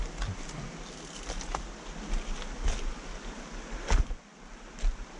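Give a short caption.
River water rushing steadily, with irregular sharp knocks and splashes over it.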